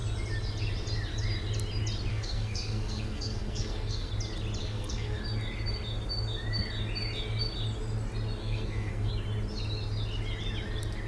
Gelderse Toren Spankeren, Netherlands - Gelderse Toren
mix of 2 Synchronized stereo recordings. 2x spaced omni + telinga parabolic mic.
Birds, Boat, Tractor.